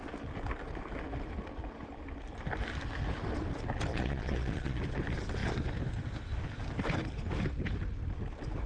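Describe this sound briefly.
Wind buffeting the microphone in a steady rush.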